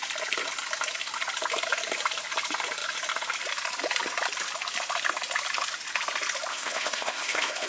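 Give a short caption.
Running water trickling and splashing steadily into a small moat pond.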